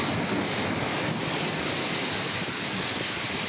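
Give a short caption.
Heavy rain mixed with hail pouring down onto gravel, a steady dense hiss.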